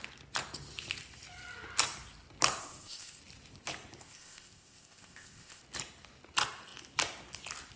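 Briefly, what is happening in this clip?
Crinkling and a sharp snap as a wafer box is handled.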